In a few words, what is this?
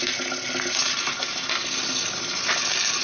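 rubbing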